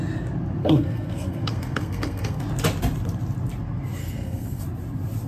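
Fingers working conditioner through wet hair: wet squishing and clicking, with one sharp smack about half a second in and a quick run of clicks a couple of seconds later.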